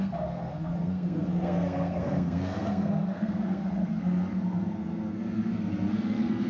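Several race car engines running together on a dirt speedway, their pitch rising and falling as they rev through the laps.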